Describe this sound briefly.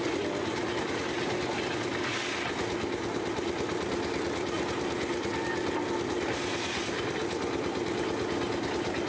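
Small engine running steadily at an even pitch, driving an abaca fibre stripping machine while leaf strips are pulled through it. A few short scratchy rasps rise over the engine at intervals.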